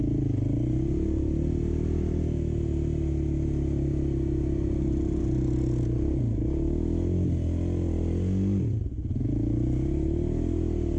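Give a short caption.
Motor vehicle engine running under changing throttle.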